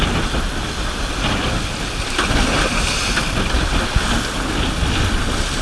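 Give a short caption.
Wind buffeting the microphone over choppy sea water slapping and splashing against the side of a boat, a steady rumbling wash of noise.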